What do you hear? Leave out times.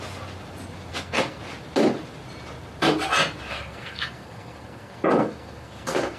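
Irregular knocks, clatters and rubbing of tools and parts being handled at a workbench.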